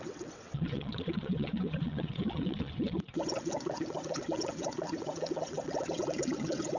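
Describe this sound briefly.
Aquarium aeration: a continuous stream of air bubbles bubbling up through the tank water.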